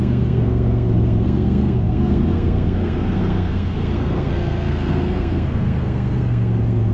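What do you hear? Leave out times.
Honda Talon X side-by-side's parallel-twin engine running at low revs as the machine crawls along a rough dirt trail, heard from inside the cab. It is a steady drone whose pitch rises and falls a little with the throttle.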